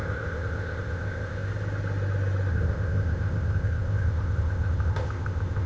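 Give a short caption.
Mercedes SL65 AMG's twin-turbo V12 idling steadily through the exhaust at its raised cold-start idle. The engine is fully cold after sitting overnight.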